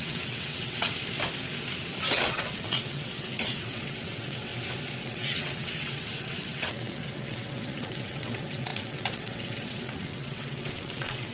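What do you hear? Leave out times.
Kimchi fried rice sizzling in a frying pan while a metal spoon stirs and scrapes it.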